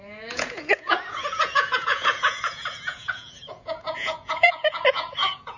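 A person laughing hard in quick, repeated bursts from about half a second in, just after a short rising voice.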